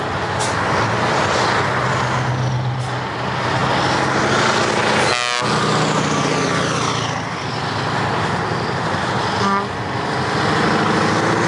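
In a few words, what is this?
truck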